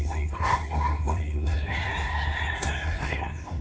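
Chickens clucking, with a rooster crowing once in a long, held call from a little under two seconds in.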